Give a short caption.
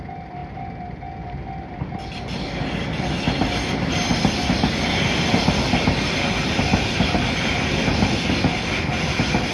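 Japanese level-crossing warning bell ringing a steady repeated ding.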